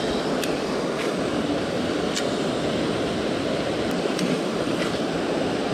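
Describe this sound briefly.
Steady rush of river water running over a shallow rocky riffle.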